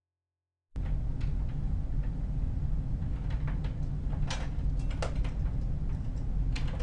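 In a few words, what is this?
room tone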